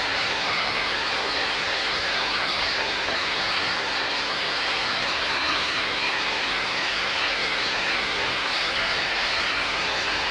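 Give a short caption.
PET bottle label remover machine running wet: a steady, loud rush of spraying water and churning bottles, even throughout, with no distinct knocks or rhythm.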